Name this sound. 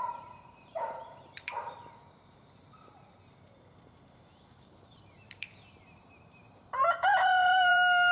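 rooster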